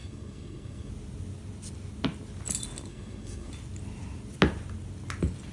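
Metal ID tags on a small dog's collar jingling briefly twice as the dog moves about, with a few soft knocks in between, the loudest about halfway through.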